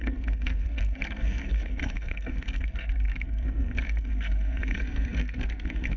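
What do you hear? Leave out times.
Mountain bike riding fast down a dirt singletrack: heavy wind rumble on the point-of-view camera's microphone, with tyre noise on the dirt and frequent clicks and knocks as the bike rattles over bumps.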